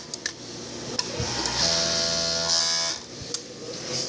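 Jack four-thread overlock sewing machine with built-in servo motor stitching at speed, a steady whirring hum with a high hiss. It stops just after the start, gives a few light clicks, then runs again for about a second and a half from about one and a half seconds in.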